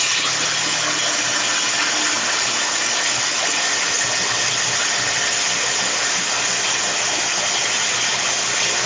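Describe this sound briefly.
DeWalt track saw cutting along its guide rail, trimming a taper off a door's edge, with a Festool dust extractor drawing through the hose.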